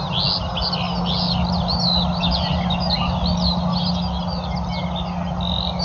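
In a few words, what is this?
birds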